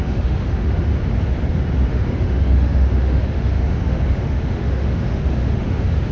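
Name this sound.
wind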